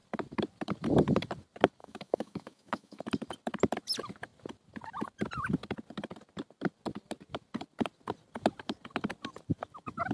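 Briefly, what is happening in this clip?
Short-handled hand hoes chopping and scraping into dry soil and stubble, giving irregular knocks and scuffs with dry stalks crackling.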